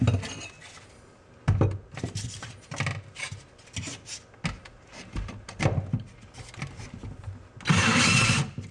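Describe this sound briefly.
Electric drill driving a diamond hole saw, grinding into a travertine backsplash tile through a guide template to cut a circle that lets the tile be broken out.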